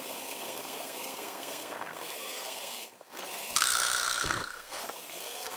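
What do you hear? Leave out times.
DJI Phantom 4 quadcopter's motors and propellers humming steadily, picked up by a camera mounted directly beneath the drone.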